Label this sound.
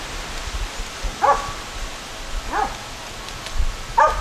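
dog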